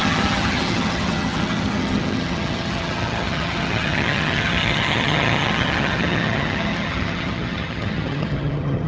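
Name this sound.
car engine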